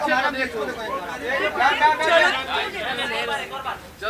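Indistinct chatter: several voices talking over one another, with no words clear.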